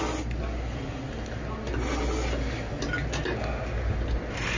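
A man slurping spicy ramen noodles: soft, rasping sucking sounds in a few short spells, with a couple of light clicks of tableware about three seconds in.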